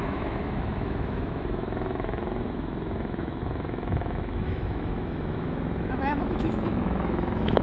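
Steady rumbling city street noise from road traffic, with a car passing near the end.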